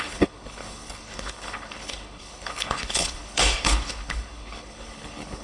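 Printed paper pattern sheets being handled and shuffled, rustling and crinkling in a string of short crackles, with one sharp, loud crackle of paper about three seconds in.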